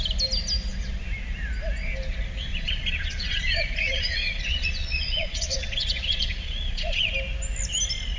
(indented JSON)
{
  "title": "Berlin, Buch, Mittelbruch / Torfstich - wetland, nature reserve",
  "date": "2020-06-19 04:00:00",
  "description": "04:00 Berlin, Buch, Mittelbruch / Torfstich 1",
  "latitude": "52.65",
  "longitude": "13.50",
  "altitude": "55",
  "timezone": "Europe/Berlin"
}